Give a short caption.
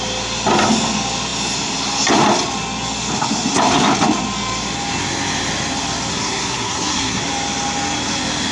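Volvo EC210D crawler excavator's diesel engine running steadily.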